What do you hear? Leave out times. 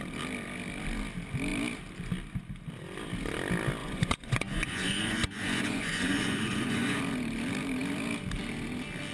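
Yamaha YZ450F 450cc four-stroke single-cylinder motocross engine, heard from the rider's helmet, revving up and down as it is throttled through turns.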